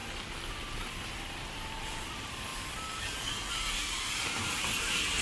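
Traffic on a rain-soaked street: a steady wash of tyres on wet road, with a car's tyres hissing louder as it passes, about three and a half seconds in. Faint short beeping notes at changing pitches sound in the first half.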